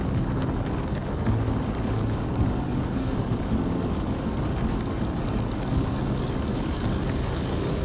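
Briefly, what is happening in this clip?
A 1942 Stearman PT-17 biplane's Continental seven-cylinder radial engine and propeller running loud and steady during the takeoff roll, heard from the open cockpit with wind on the microphone.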